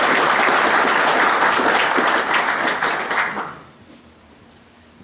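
Audience applauding, a dense clapping for about four seconds that then dies away.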